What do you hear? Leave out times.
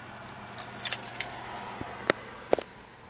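Car keys jangling and clicking in a few short bursts over the steady low hum of a 2007 Toyota Corolla's four-cylinder engine idling.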